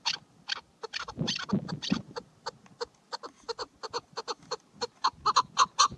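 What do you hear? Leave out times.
Female chukar partridge calling.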